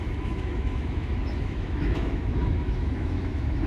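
Freight train of empty cars rolling by: a steady low rumble with no distinct beat.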